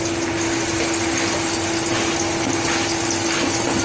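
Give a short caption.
Chopped onion and green chilli sizzling in hot oil in an aluminium pressure cooker, with a few short clicks and a steady hum underneath.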